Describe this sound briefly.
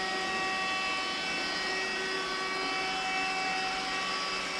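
iRobot Roomba s9+ robot vacuum running as it cleans a wooden floor: a steady whine of its motors over a rushing hiss. Three brief low thumps come at intervals.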